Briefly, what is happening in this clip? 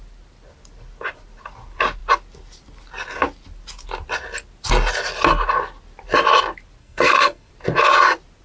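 A knife scraping and cutting on a wooden cutting board and wet handling noises as gloved hands work slimy live spoon worms (penis fish), in irregular bursts of scrapes and clicks.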